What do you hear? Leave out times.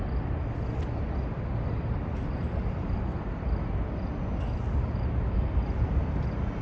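Steady low rumble of a distant train moving slowly through the rail yard.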